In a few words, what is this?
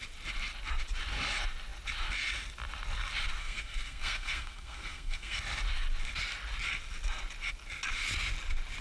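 footsteps in snow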